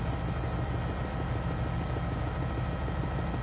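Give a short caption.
Helicopter engine and rotor drone, a steady hum with several held tones.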